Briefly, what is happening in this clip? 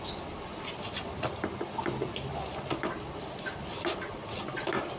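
Hands patting and kneading oiled paratha dough in a plate, making faint, irregular soft taps and light slaps.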